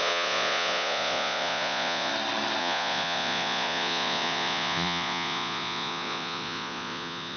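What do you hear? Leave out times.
Tarot T810 hexacopter's six brushless motors and 15-inch carbon propellers spooling up.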